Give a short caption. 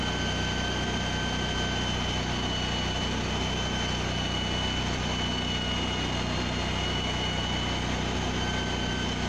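A steady engine idle underneath a thin, high mechanical whine, typical of an electric winch pulling a Ford 600 tractor onto a flatbed trailer.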